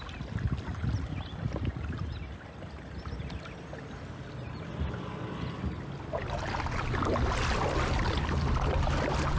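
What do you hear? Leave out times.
Kayak paddle dipping and splashing in lake water stroke after stroke, with wind rumbling on the microphone.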